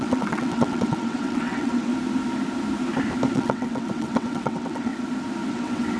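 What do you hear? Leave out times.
A steady low drone runs without a break, with two faint steady higher tones above it and scattered faint clicks.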